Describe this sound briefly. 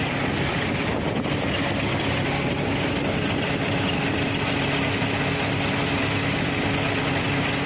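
Tractor-driven Vrundavan groundnut (peanut) thresher running steadily. A constant low engine hum runs under the machine's dense mechanical noise as it threshes vines and sieves out the pods.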